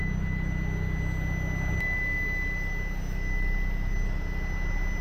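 Isuzu 4HK1 four-cylinder diesel engine of a 2019 Isuzu F-series truck idling, heard from inside the cab. A steady thin high tone sits over the low engine hum, and the hum changes a little about one and a half seconds in.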